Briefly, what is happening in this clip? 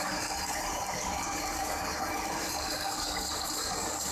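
Heavy-duty lathe turning a large steel cylinder with two tools cutting at once.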